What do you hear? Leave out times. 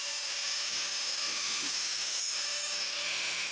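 Handheld angle grinder grinding the steel frame of a motorcycle: a steady hiss of the disc on metal over the motor's whine.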